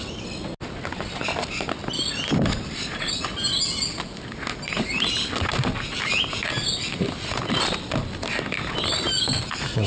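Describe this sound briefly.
Thick foil paydirt pouch crinkling and rustling as it is handled, cut open and pulled apart, with scattered small clicks and taps.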